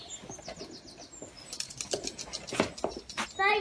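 A small bird chirping, a quick run of high notes in the first second and a half. A few light clicks follow, and a child's voice comes in near the end.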